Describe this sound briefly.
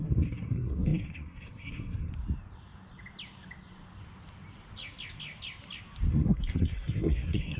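Several songbirds calling and singing, with short high chirps and runs of quick repeated notes.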